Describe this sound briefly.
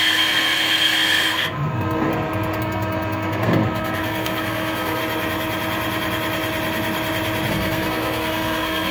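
Mazak CNC lathe turning a steel crankshaft: the spindle runs with a steady hum and whine, and a higher-pitched cutting sound from the tool comes and goes.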